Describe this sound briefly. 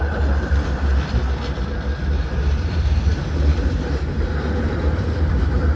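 Manchester Metrolink Bombardier M5000 tram running past close by on street track.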